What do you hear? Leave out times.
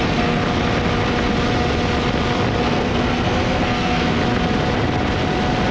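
Yamaha KT100 single-cylinder two-stroke kart engine running hard at race pace.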